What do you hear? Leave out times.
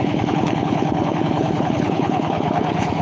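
An engine running steadily, with a fast, even firing pulse that does not change.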